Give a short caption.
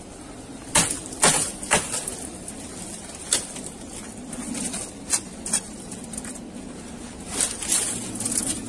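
Dry twigs and branches snapping and crackling as they are handled.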